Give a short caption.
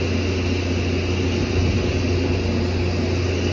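A large engine running steadily at idle, a low, even drone throughout.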